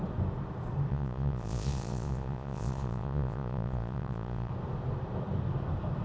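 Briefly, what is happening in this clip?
Tyre and road rumble heard inside a Tesla electric car's cabin cruising at about 50 mph, a steady low drone with no engine note, broken by a few brief faint rustles.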